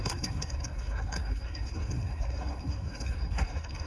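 Coolant trickling steadily out of the open radiator drain, with a few light metallic clicks as a small screwdriver pries at the upper radiator hose's metal retaining clip.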